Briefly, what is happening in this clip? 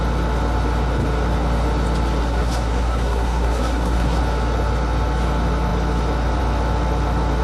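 Steady machine hum of a running appliance or fan.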